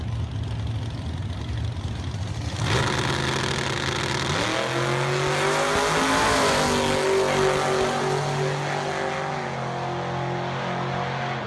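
Two V8 drag cars, a nitrous small-block Chevy 1968 Camaro and a supercharged big-tire drag car, idling at the start line, then launching at full throttle about two and a half seconds in. The engine note climbs steeply and holds, then fades as the cars run away down the track.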